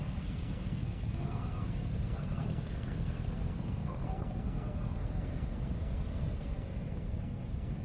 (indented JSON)
{
  "title": "Oxford Rd, Reading, UK - Vintage and Classic motorbikes at Woodcote Steam Rally",
  "date": "2019-07-14 16:51:00",
  "description": "Recorded at the Woodcote Steam Rally, lovely event where steam traction engines, steamrollers and a myriad of similar restored vehicles are on show, and have their turn at parading around the show ground. This recording is of the motorcycles doing their round, with a commentary to fit. Sony M10 with built-in mics.",
  "latitude": "51.54",
  "longitude": "-1.07",
  "altitude": "158",
  "timezone": "Europe/London"
}